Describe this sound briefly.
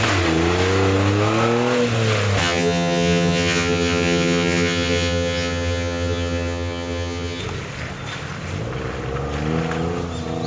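Suzuki Jimny's engine revving up and down over and over as it crawls over rocks and through mud in low gear.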